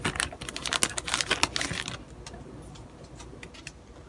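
Foil trading-card pack wrapper crinkling and crackling as it is torn open, dying away about two seconds in, followed by a few faint clicks of the cards being handled.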